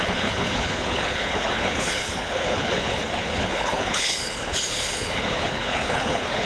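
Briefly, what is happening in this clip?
Container wagons of a long intermodal freight train rolling past close by: a loud, steady rumble and rattle of steel wheels on rail, with short high wheel squeals now and then as the wagons take the curve.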